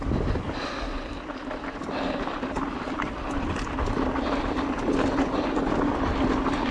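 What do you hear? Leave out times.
Specialized Turbo Levo e-mountain bike rolling downhill on a rough dirt and stony singletrack: tyres on the ground and the bike rattling, with many small clicks and a steady buzz throughout.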